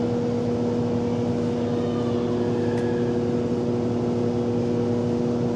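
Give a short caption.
Steady hum of a ventilation system: an even whir with two or three constant steady tones underneath.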